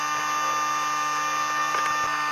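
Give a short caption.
Outrigger boat engine running at a steady speed: a constant hum that holds one pitch throughout.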